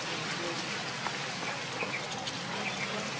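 Outdoor background noise: a steady hiss with scattered small clicks and a few short, faint chirps.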